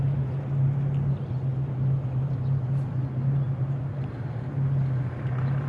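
Car driving, heard from inside the cabin: steady engine and road noise with a constant low hum.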